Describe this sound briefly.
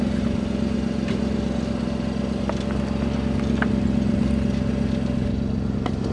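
Pickup truck engine running steadily at low speed as the truck crawls along a rough forest trail, with scattered sharp clicks and cracks from the tyres rolling over sticks and twigs.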